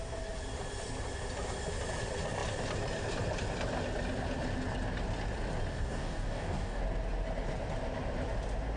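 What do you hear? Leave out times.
Steam train passing.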